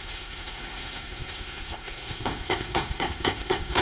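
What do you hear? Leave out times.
Express Chef electric calzone cooker hissing as the dough finishes cooking, the hiss that signals it is done.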